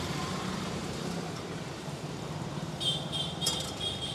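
Street traffic noise with a low, throbbing engine hum. About three seconds in, a steady high-pitched tone joins, with a couple of sharp clicks.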